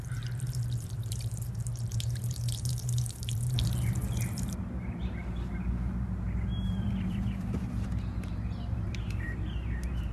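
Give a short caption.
Water being poured off the top of a tub of settled clay slurry, splashing and dripping onto the dirt in many quick small drops, over a steady low hum.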